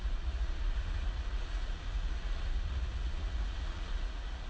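A motorboat under way on the water: a steady low rumble with an even hiss of wind and water over it.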